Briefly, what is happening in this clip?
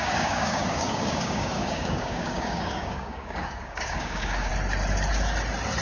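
A minivan driving past on the road.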